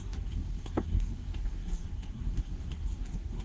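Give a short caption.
Car cabin sound in slow traffic in the rain: a steady low rumble from the car, with faint, irregular ticks of raindrops hitting the roof and windshield.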